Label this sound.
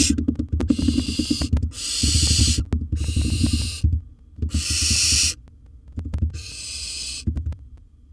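barn owl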